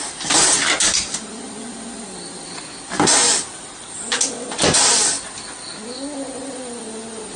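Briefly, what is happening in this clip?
Domestic cat hissing defensively at a dog, four short sharp hisses.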